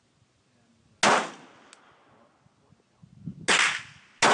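Three shots from a Smith & Wesson 9mm pistol, loud and sharp with a short echoing tail: one about a second in, then two more about three-quarters of a second apart near the end.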